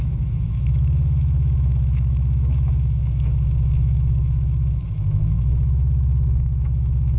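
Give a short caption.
Subaru Impreza Outback Sport's flat-four boxer engine heard from inside the cabin, its pitch rising and falling as it is revved and shifted through gears.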